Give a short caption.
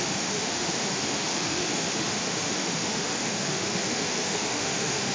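Waterfall and the water below it rushing over rock slabs in a steady, unbroken wash of noise.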